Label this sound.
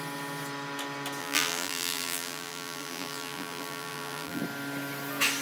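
spray gun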